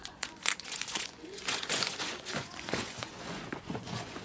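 Crinkly candy wrappers being handled, with irregular crackles and rustles and a low knock near the end.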